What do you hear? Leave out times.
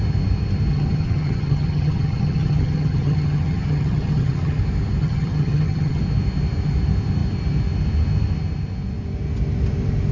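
Cabin noise of a Boeing 787-9 taxiing.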